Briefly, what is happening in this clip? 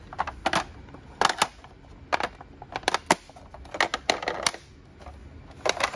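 Hard plastic toy ambulance being handled: a steady run of sharp clicks and knocks from its plastic body and hinged doors.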